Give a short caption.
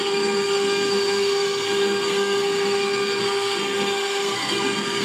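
CNC wood router spindle running at a steady, high whine while a tapered carving bit cuts a relief into a wooden panel, with cutting noise beneath the whine.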